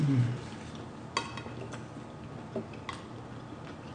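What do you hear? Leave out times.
Close-miked mouth sounds of someone eating sautéed shrimp cooked with the shells on: soft chewing with scattered sharp crunches and clicks.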